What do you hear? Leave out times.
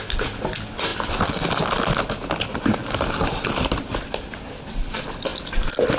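Crinkling and rustling of food packaging being handled, in irregular bursts.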